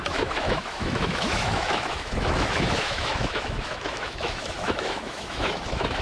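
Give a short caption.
Wind rumbling on the microphone over water sounds: a stand-up paddle's blade dipping and pulling through the sea, and water splashing at the board's nose. The noise rises and falls unevenly.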